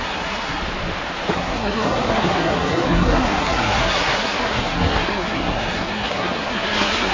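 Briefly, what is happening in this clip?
Small waves breaking and washing up a flat sandy beach on an incoming tide, a steady surf hiss that swells and eases, with wind buffeting the microphone.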